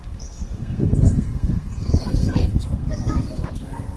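Outdoor street ambience: an uneven low rumbling noise with indistinct voices and calls in the background.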